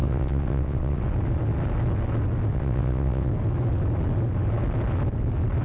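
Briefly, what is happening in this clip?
A steady low rumble with a faint hiss over it, unchanging throughout.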